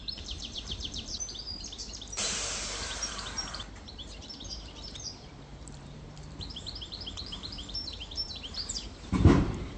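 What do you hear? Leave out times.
Birds chirping in quick repeated phrases in the background, with a few sharp metallic clacks from long steel shashlik skewers handled on a wooden stump.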